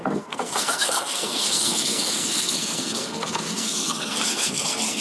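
Steady high hiss with a scratchy, rapidly repeating texture from paint being applied to a rendered exterior wall, starting about a second in.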